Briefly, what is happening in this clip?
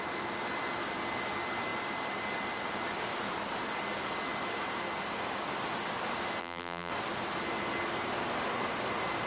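Loud, steady din of a tanker's engine room machinery, the running engines, fans and pumps blending into one even roar with a steady high whine over it.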